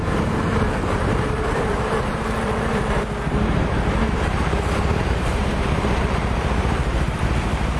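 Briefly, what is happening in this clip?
Motorcycle engine running amid road traffic, heard from on the bike itself: a steady, loud mix of engine and traffic noise.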